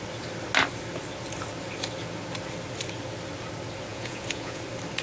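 A plastic glue pen set down on the table with one sharp click about half a second in, then a few faint light ticks as small paper die-cut pieces are handled.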